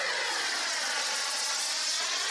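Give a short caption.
Turbine of a radio-controlled model jet (a 14 kg-thrust Kingtech) running hard as the jet makes fast low passes.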